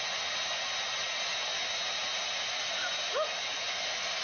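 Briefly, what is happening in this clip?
Handheld hair dryer running steadily: a constant blowing hiss with a thin high whine from its motor.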